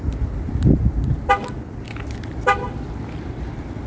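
Two short horn chirps about a second apart from the 2015 Ram 3500 pickup, the kind a key-fob lock or remote-start command sets off, over a steady low rumble.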